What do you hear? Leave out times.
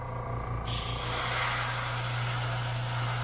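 Gravity-feed airbrush spraying primer.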